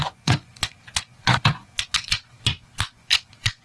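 Plastic building bricks snapping and clicking together as subassemblies are pressed into place: a quick, irregular run of about fifteen sharp clicks.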